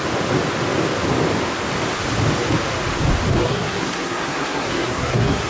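Wind buffeting the microphone: a steady rushing noise with irregular low rumbles that swell and fade every second or so.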